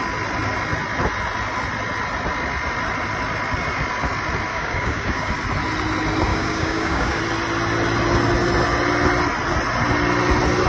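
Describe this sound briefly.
Honda motorcycle cruising at highway speed: steady engine note mixed with a constant rush of wind and road noise.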